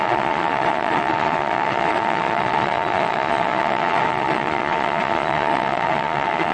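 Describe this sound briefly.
ICE high-speed train's power car standing at the platform, its electrical equipment giving a steady whine over a constant rushing hum.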